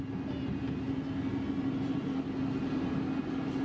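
Doosan DX300LCA crawler excavator's diesel engine running steadily with a strong, even hum, growing louder over the first second.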